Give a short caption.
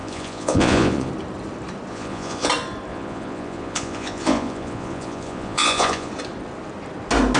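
Stainless-steel saucepans clanking against a steel sink and worktop as cooked pasta is drained and the pans are handled.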